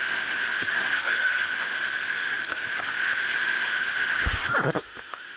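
Water of a small rocky waterfall pouring and splashing close to the camera, a loud, steady rush. It cuts off abruptly about four and a half seconds in, leaving a fainter rush of the falls.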